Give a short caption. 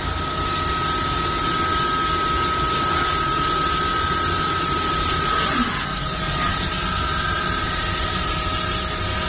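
Haas UMC-500SS five-axis CNC mill drilling small holes into a C101 copper slug with a 0.149-inch drill under flood coolant: a steady spray hiss with a steady spindle whine.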